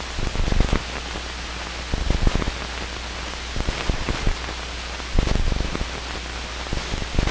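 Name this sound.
footsteps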